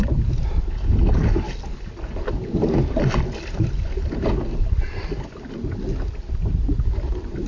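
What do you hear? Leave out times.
Wind buffeting the microphone and sea water sloshing against a drifting jet ski, with no engine heard. Three short high-pitched whirs cut through.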